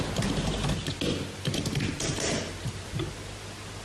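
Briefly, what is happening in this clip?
Typing on a computer keyboard: irregular key clicks in two short runs.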